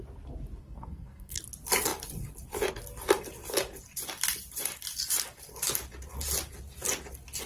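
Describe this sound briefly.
Close-miked mouth chewing a mouthful of mutton, rice and leafy greens.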